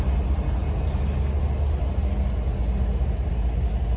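Freight train's covered hopper cars rolling past close by: a loud, steady rumble of steel wheels on the rails.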